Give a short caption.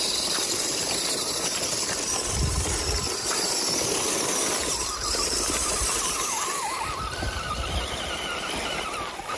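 Radio-controlled scale crawler trucks driving over dry leaves and up a loose gravel slope: the electric motors and gear drivetrains whine, with the tyres crunching and scrabbling on the ground.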